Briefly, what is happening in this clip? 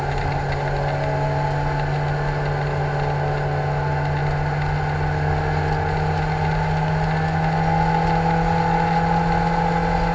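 Lotus Elise 111R's Toyota 2ZZ-GE 1.8-litre four-cylinder engine pulling hard under load, its pitch climbing steadily through the revs.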